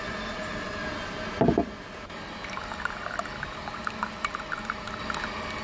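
A single clunk on the wooden table about one and a half seconds in, then a thin stream of hot water from a samovar's tap trickling into a cut-glass tea glass, with small irregular splashes for a few seconds.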